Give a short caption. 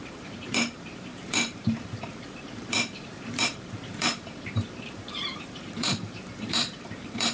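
Small knife slicing a peeled banana on a ceramic plate.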